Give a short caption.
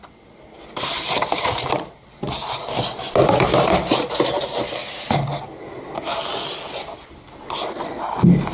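Paper and cardboard packaging being handled: a printed card and folded paper leaflet lifted out of a cardboard box and rustled.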